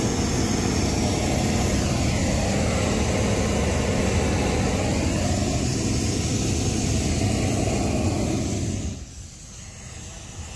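Hot-air balloon's propane burner firing in one long blast overhead: a loud, steady roar that cuts off about nine seconds in, leaving a quieter steady engine-like noise.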